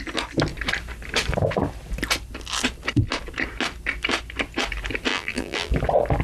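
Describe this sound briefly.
Close-miked chewing and wet mouth sounds of a mouthful of berries and chocolate cake: many quick irregular smacks and clicks.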